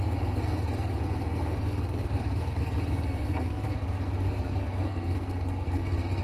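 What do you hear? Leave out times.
Two-seater dragster's engine idling steadily while the car sits staged, heard from the cockpit.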